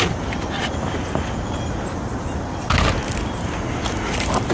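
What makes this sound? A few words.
cordless drill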